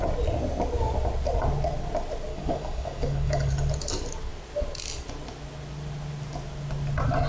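Small clicks and ticks of a screwdriver backing out the screws that hold a Dell Latitude D630 laptop's LCD panel, with light handling of the plastic and metal display parts.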